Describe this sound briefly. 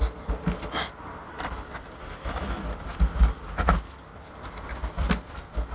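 Irregular handling noises: fingers picking and rubbing at sticky display adhesive on an iMac's aluminium housing, with scattered taps and low knocks as the computer is handled on the bench.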